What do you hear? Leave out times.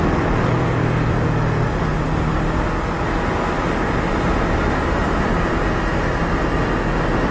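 Yamaha MT-03's parallel-twin engine accelerating through the gears under wind rush, its pitch climbing in repeated rises.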